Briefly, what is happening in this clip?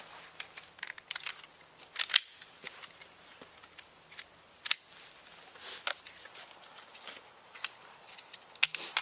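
Insects droning in one steady high-pitched tone, with scattered rustles, footsteps and sharp clicks of someone moving in grass and leaf litter.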